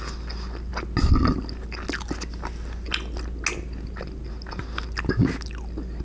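A person chewing crispy beef, with irregular crunches and wet mouth clicks; the loudest crunches come between about one and three and a half seconds in.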